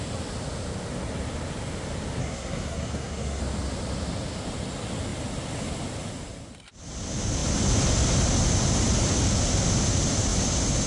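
Borhill Falls, a tiered waterfall in heavy flow: a loud, steady rush of falling and churning water. About six and a half seconds in it dips briefly at a cut, then returns louder and brighter with a close view of the falls.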